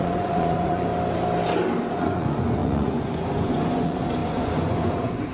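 Steady droning hum with a few held tones, the background sound aboard an indoor theme-park boat ride. The tones fade out near the end as a recorded narrator's voice begins.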